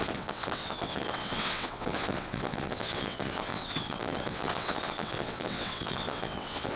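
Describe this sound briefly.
Fireworks display: a dense, unbroken run of bangs and crackles from bursting shells.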